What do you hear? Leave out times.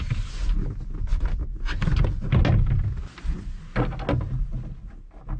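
Hands working on the inside of a 1973 GMC truck's driver door: a screwdriver turning out the door-panel screws, with many irregular knocks, clicks and scrapes of tool, trim and door fittings.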